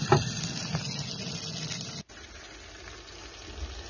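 Sausage gravy sizzling and bubbling in a hot cast iron skillet, a steady hiss that cuts off abruptly about two seconds in, leaving only faint room tone.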